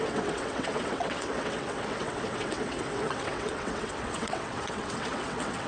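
Steady rain falling, an even hiss dotted with single drops dripping and tapping. Two sharper drip taps come close together a little past the middle.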